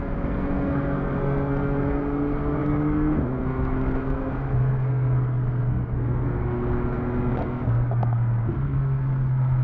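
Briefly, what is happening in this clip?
Motorcycle engine heard from on board while riding. The engine note rises and falls with the throttle, stepping abruptly in pitch several times as gears change, over a steady rush of wind noise.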